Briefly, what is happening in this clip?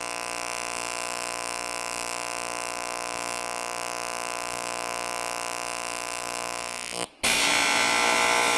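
AC TIG welding arc on aluminium plate: a steady buzz made of many even tones.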